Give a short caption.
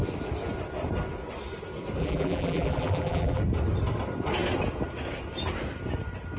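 Freight train of covered hopper cars rolling past.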